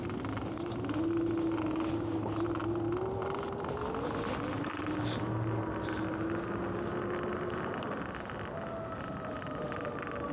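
Electric bike motor whining as the bike rolls along a paved path, its pitch rising slowly as it picks up speed, then dropping and returning higher near the end. Tyre and rolling noise run underneath, with a sharp knock about four and a half seconds in.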